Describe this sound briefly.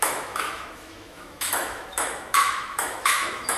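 Table tennis rallies.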